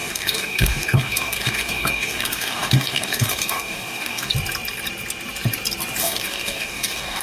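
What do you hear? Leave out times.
Toilet tank fill valve running: a steady hiss of water refilling the tank, with scattered sharp knocks from parts being handled against the porcelain tank.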